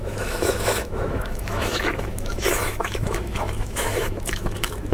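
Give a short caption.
Close-miked eating: a person biting and chewing roasted meat with wet, smacking mouth sounds and crunchy crackles, and the crust tearing under the hands. A steady low hum runs underneath.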